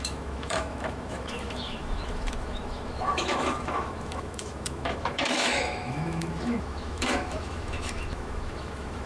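Metal barbecue tongs clicking and clinking against a steel tray and the wire grate of a small charcoal grill as pieces of lamb rack are lifted and set down. There are a handful of sharp clicks, and the loudest, ringing briefly, comes about five and a half seconds in.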